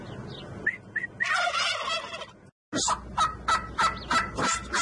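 Domestic turkey toms gobbling in a flock: a rattling gobble about halfway through, then, after a moment's silence, a fast run of short repeated calls, several a second.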